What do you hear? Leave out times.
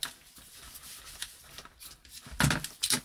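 Screwdriver and small metal bracket being worked loose on a plastic car central-locking actuator: scattered light clicks, scrapes and rattles of small parts being handled.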